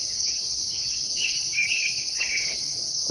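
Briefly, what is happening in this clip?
An unidentified songbird singing in the dark, short quick phrases one after another with brief gaps, over a steady high-pitched insect chorus that is the louder sound throughout.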